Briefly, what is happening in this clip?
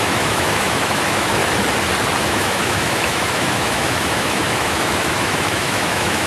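Steady rain falling on a puddle and wet ground, an even, unbroken hiss with no single drops standing out.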